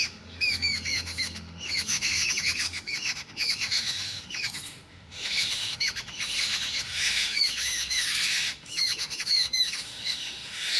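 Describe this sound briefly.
Many birds chirping and calling throughout.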